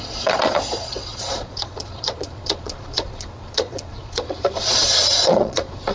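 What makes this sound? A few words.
ratchet wrench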